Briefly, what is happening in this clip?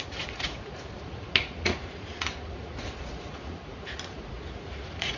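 Scissors snipping away the paper liners around the tops of metal tins, in short, sharp, irregular snips with paper crinkling.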